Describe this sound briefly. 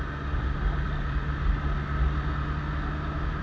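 Motorcycle engine running at low city speed under a steady rumble of wind and road noise, its pitch shifting a little as the rider changes speed.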